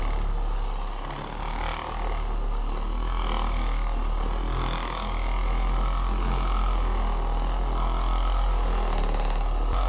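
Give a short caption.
Corded random orbital polisher running steadily, its pad buffing dried wax haze off painted metal. The motor's hum dips briefly a few times.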